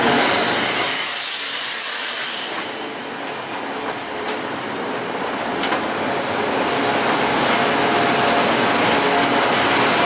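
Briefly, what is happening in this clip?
Manitou and Pikes Peak cog railway railcar approaching on the rack track and drawing alongside, its running noise growing louder with scattered clicks and clanks from the running gear.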